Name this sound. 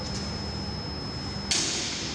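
impact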